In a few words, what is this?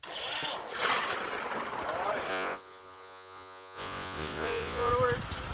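tractor engine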